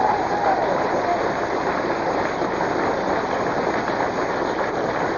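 Large audience applauding, a steady dense clatter of clapping, with some cheering near the start.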